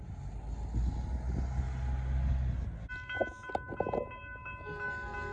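A low rumble, then after an abrupt cut about two and a half seconds in, the railway level crossing warning bells ring steadily with repeated strikes.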